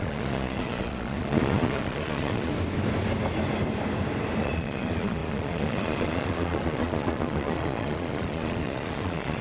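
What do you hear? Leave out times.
Intermodal freight train passing at speed.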